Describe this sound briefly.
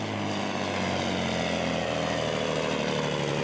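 Volvo FH16 truck's diesel engine running at full power as it drags a weighted pulling sled, black smoke pouring from its stack.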